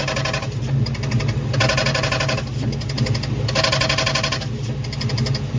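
Idling Ford Mustang Mach 1 with harsh metal-on-metal grinding from inside the bellhousing, coming in bursts of about a second roughly every two seconds over the steady engine hum. It is the clutch fork rubbing on the spinning pressure plate, which was throwing sparks and grinding metal off the plate, caused by a pivot ball stud that had backed out.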